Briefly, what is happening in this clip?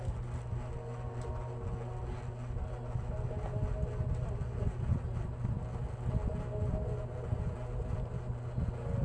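Plastic bag and packaging rustling as they are handled, in short bursts, over a steady low hum.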